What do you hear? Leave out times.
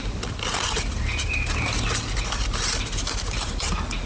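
Folded origami paper units handled and pressed together: faint, scattered paper rustles and small crisp clicks, with a few sharper taps.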